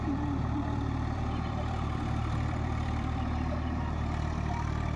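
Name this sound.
tractor engine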